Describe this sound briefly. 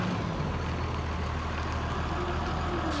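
Gradall G3WD wheeled hydraulic excavator's engine running steadily.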